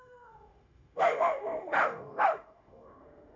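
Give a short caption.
Recorded dog howls and yips of different breeds playing from a TV, answered by dogs in the room barking and howling. The first part holds groups of three short, high calls.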